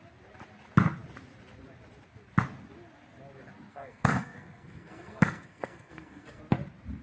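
A volleyball being hit back and forth by hand in a rally: a series of sharp slaps about every second and a half.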